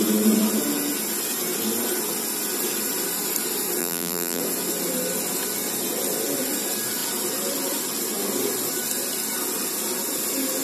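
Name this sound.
frying oil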